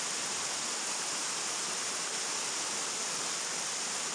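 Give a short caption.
Shallow river rushing over boulders and small rapids: a steady, unbroken sound of running water.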